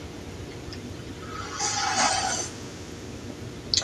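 A faint sip of coffee from a mug, a soft slurp lasting about a second, two seconds in; otherwise near silence.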